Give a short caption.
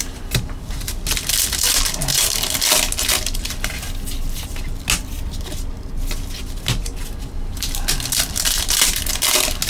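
Trading card packs being torn open and their wrappers crinkled, with cards being handled in between.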